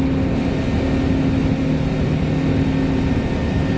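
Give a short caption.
Cabin noise inside an Airbus A380-842 climbing out after take-off: the steady rush and drone of its four Rolls-Royce Trent 900 turbofans.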